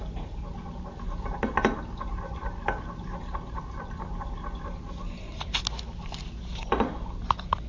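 Colorant being stirred into liquid plastisol in a glass measuring cup: a few light, scattered clicks and taps of the metal stirrer against the glass, over a low steady hum.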